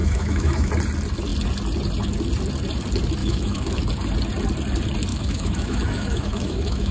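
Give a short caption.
Steady trickle and splash of water pouring from a pipe into a plastic tub.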